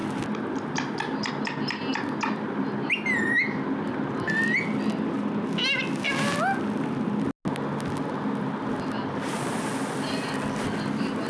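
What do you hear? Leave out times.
Rose-ringed parakeet giving short, shrill whistled calls at intervals, several ending in a quick upward flick.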